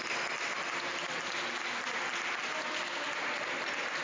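Steady clapping and crowd noise from spectators and the team benches at a basketball game.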